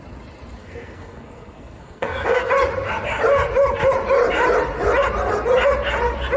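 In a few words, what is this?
dog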